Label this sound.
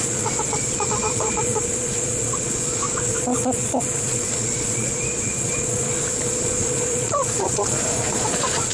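chicken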